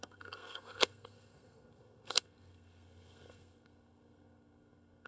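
Sharp plastic clicks and clacks of a 3D-printed Zinc Nerf pistol being reloaded and handled: a few light ticks, a sharp click about a second in as the magazine goes in, and a louder double clack about two and a half seconds in.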